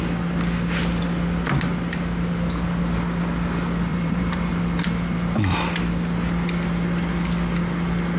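Two short clunks of the thermostat and its spring clip being pushed down and twisted into the housing, about four seconds apart, the second the louder, over a steady low hum.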